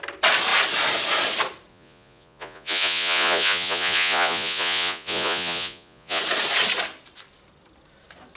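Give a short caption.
Compressed air from a compressor's blow gun hissing in repeated short blasts, blowing dust out of a CRT monitor's chassis.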